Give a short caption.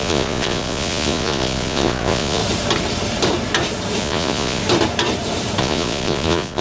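Noodles sizzling in a wok over a gas burner while a metal spatula and ladle scrape and clank against the pan in quick, irregular strokes as they are tossed.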